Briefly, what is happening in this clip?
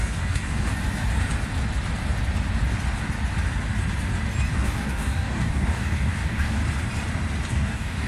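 Freight train of covered hopper cars rolling steadily past: a continuous low rumble of steel wheels on the rails.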